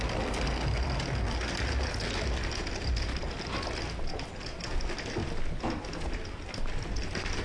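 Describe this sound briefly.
Small plastic wheels of a shopping trolley rattling over cobblestones.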